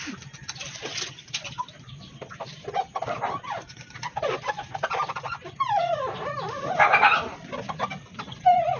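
Chickens clucking now and then, short calls gliding in pitch, with a few faint sharp metal clicks.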